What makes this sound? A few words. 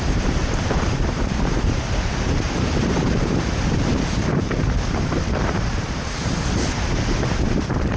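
wind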